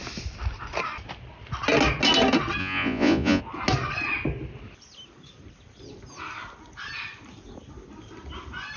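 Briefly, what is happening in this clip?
Hands squeezing the juice out of grated onion over a glass bowl, with wet squelches and drips, amid clucking chickens.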